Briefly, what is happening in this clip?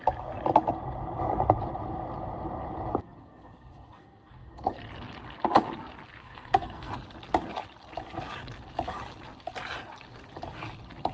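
Pot of chicken rice porridge boiling on the stove, bubbling steadily with frequent clicks and knocks.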